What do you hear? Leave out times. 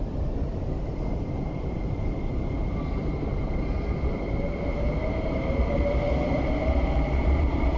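MTR West Rail Line electric train pulling out of the platform: the traction motors' whine climbs in pitch as it gathers speed over a steady heavy rumble.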